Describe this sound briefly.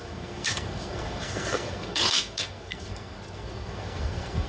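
Metal chopsticks clinking and scraping against a small metal ramen pot, with several short, sharp noisy bursts of eating and slurping noodles.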